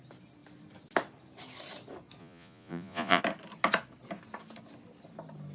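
Steel pipe clamps being handled and set across a pine board panel: a sharp metallic clink about half a second in, a short scrape, then a cluster of clicks and knocks around two and a half to three and a half seconds in.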